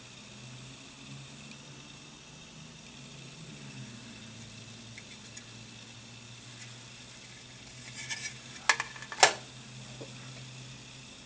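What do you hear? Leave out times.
Styrene plastic model kit parts being handled.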